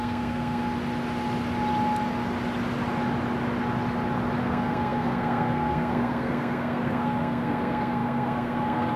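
Distant outdoor warning sirens holding a steady alert tone at two pitches, the higher one fading in and out, over a general outdoor hum. A lower wavering tone swells in near the end.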